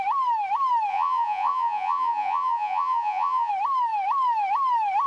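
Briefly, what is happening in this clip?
Indian police siren in a fast yelp.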